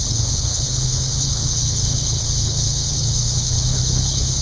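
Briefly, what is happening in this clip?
Steady high-pitched insect chorus droning without a break, over a faint low steady hum. No gunshot.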